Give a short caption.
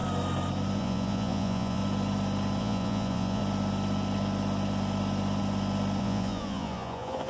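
Kubota BX23S sub-compact tractor's three-cylinder diesel engine running steadily, dipping briefly several times under load as the backhoe hydraulics are worked.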